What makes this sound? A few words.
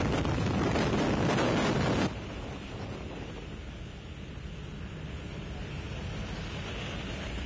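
wind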